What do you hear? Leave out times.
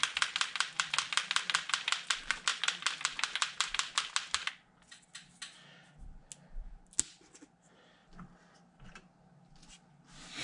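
Airbrush spraying pearl white paint.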